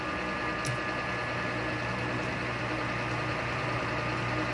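Steady low mechanical hum with a faint high whine, with one faint click about a second in.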